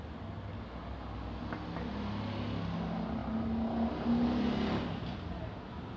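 Low rumble of an engine, with a pitched hum that climbs in pitch over a few seconds and is loudest about three and a half seconds in.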